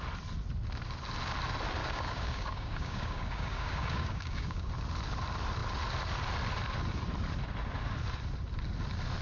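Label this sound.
wind noise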